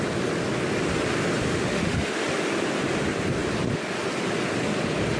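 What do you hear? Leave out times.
Sea waves breaking and washing in over a rocky shore of boulders and rounded cobbles: a steady wash of surf that swells and eases.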